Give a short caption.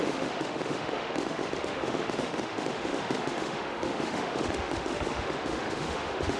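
Aerial fireworks going off in quick succession: a near-continuous barrage of shell bursts and crackling with no real pause.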